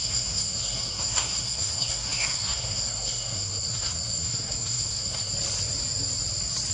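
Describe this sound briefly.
Steady high-pitched insect chorus droning at two pitches.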